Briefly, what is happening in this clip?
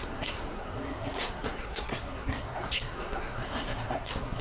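Close-miked chewing and crunching of a frozen chocolate-coated treat on a stick: many small irregular crackles and clicks of the hard chocolate shell being chewed.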